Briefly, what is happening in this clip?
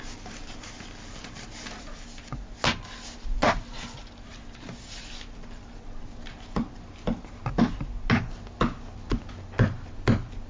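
Hands working flatbread dough on a wooden table, with a few single knocks.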